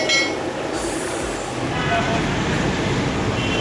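Hot oil sizzling in a large karahi as potato samosas deep-fry, over a street-traffic rumble that grows louder about halfway through. A short chime sounds near the start.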